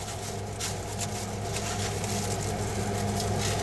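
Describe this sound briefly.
Irregular soft scratching and dabbing of a hand tool working resin into wet fiberglass cloth, pressing the air out of the layup, over a steady low hum.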